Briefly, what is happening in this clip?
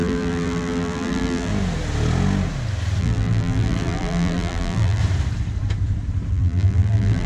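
Polaris side-by-side UTV engine revving in repeated bursts, the pitch climbing and dropping several times as the machine churns through a deep, water-filled mud hole, with water and mud sloshing.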